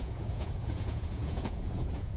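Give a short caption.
Metre-gauge passenger train running, heard from inside a coach: a steady rumble with wheels clattering over the rail joints.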